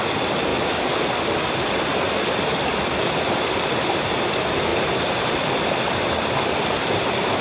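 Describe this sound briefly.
Mountain stream rushing and splashing steadily over boulders in small cascades.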